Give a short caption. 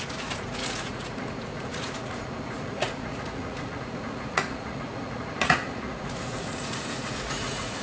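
Metal cooking utensils knocking and clinking against cookware and a griddle: scattered clanks and taps.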